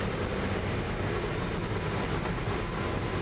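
Steady road and running noise heard inside a Toyota HiAce camper van driving on a snow-covered road: tyres on packed snow and the engine making an even, low noise that holds level throughout.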